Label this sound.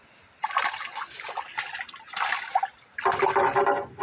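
fish splashing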